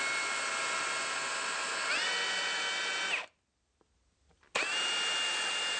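Power drill with a small bit boring vent holes into a plastic revolver mold for vacuum forming, run twice. The motor whine steps up in pitch partway through the first run. The second run starts about four and a half seconds in and rises in pitch again near the end.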